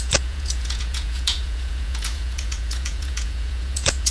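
One sharp computer mouse click about a third of a second in, then a few faint ticks, over a steady low hum.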